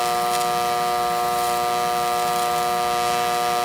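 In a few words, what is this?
TIG welder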